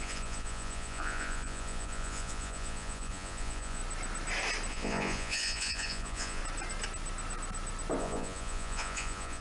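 Pliers and stiff metal wire clinking and scraping as the wire is wound into a tight coil to form small fixing rings, with a few clusters of clinks about halfway through and a lighter one near the end.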